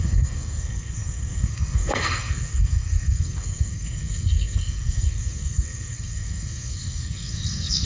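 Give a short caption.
A golf club striking a ball off the tee.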